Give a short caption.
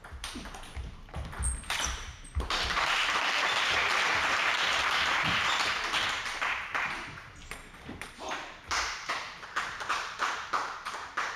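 Table tennis rally: the ball clicking sharply off rackets and the table in a quick back-and-forth.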